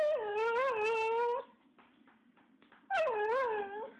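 A dog whining in long, wavering, howl-like calls as a 'speak' trick: two calls, each starting high and dropping in pitch. The first lasts about a second and a half, and the second starts about three seconds in.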